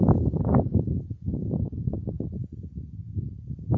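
Wind buffeting the camera microphone, an uneven low rumble that rises and falls, strongest in the first second and easing off in the middle.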